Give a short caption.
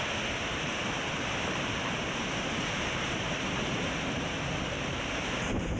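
Hurricane wind driving heavy rain.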